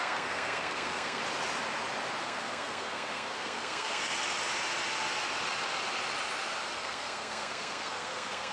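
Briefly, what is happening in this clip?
Steady urban traffic noise over a river.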